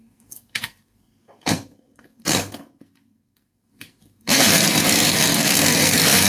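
Small electric mini chopper running steadily for nearly three seconds, grinding biscuits into crumbs. It is preceded by a few sharp knocks and clatters as it is handled and its top is fitted.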